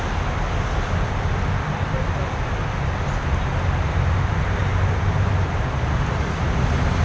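Steady low rumble and hiss of outdoor urban background noise, with no distinct events standing out.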